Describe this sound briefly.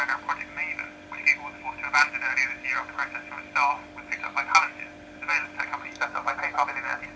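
Podcast speech demodulated by a homebrew 40 m single-sideband superhet receiver with high-side VFO injection, playing through its small loudspeaker: a thin, narrow-band voice with little bass and a steady hum tone under it.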